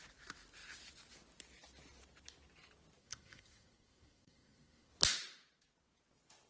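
MIG welding torch and side cutters being handled: small metal clicks, then one loud sharp crack with a short fading hiss about four and a half seconds in.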